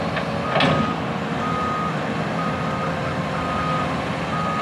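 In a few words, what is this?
backup alarm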